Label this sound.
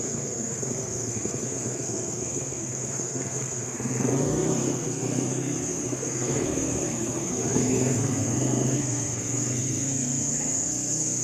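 motorcycle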